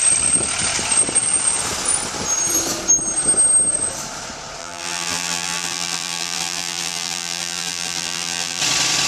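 Blue Bird school bus engine idling steadily, coming in about five seconds in after uneven outdoor noise.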